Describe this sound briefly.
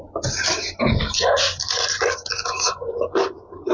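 Close-miked crunching of crispy fried chicken being bitten and chewed.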